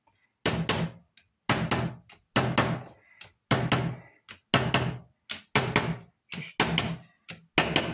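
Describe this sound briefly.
Small hammer tapping a scrap block of wood laid over the tabs of a laser-cut wooden model truss-bridge side, knocking the tabs fully home in their slots.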